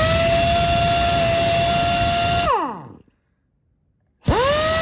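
Air impact wrench run free twice: at each trigger pull the air motor spins up with a quickly rising whine over a hiss of air, holds a steady whine for about two and a half seconds with no hammering, then winds down in a falling pitch when released. The second run starts near the end.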